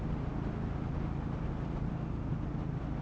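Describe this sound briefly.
Mercedes car driving at a steady pace, heard from inside the cabin: an even low engine and drivetrain hum under steady tyre and road noise.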